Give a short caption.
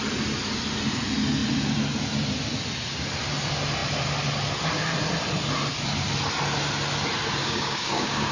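Kranzle K7 pressure washer running with a steady hum from its motor and pump, under the continuous hiss of a wide 40-degree fan of water spraying over an engine bay at half pressure: a light pre-rinse to knock back loose dirt.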